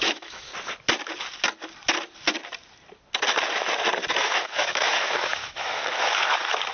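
A plastic snow shovel chopping into crusty, icy snow with several sharp separate strikes, then a long scrape as the blade is pushed through the snow for about four seconds.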